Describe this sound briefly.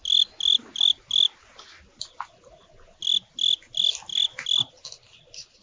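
Insect chirping.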